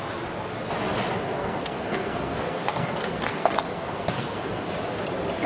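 Clinks and knocks of metal utensils and dishes at a hawker food stall, sharp and irregular, over the steady din of a busy food market.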